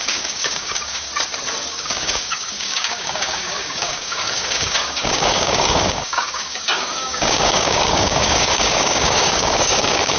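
Birds calling with low, cooing calls over a murmur of people's voices; the murmur grows louder about three quarters of the way in.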